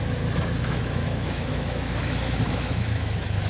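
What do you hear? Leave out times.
Small three-wheeler auto-rickshaw engine running steadily under way, heard from inside the cab, with road noise and a few sharp rattles from the rough dirt lane.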